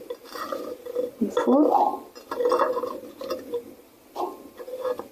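Shelled fresh fava beans scooped up by hand from a ceramic plate, giving a scattered series of short light clicks and clinks against the plate.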